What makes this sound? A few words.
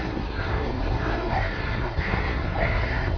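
crow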